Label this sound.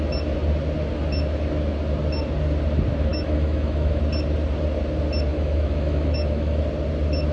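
scooter beeper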